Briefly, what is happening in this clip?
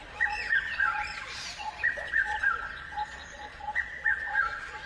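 Birdsong.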